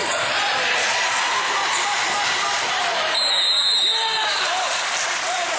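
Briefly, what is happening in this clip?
Sounds of a basketball game in a gym: a ball bouncing on a hardwood court, sneakers squeaking on the floor, and players' and spectators' voices echoing in the hall.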